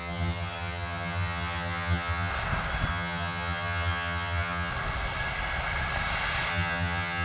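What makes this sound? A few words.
jet engine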